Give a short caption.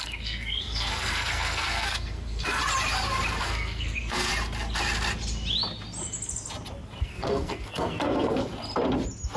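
Small birds chirping and calling outdoors.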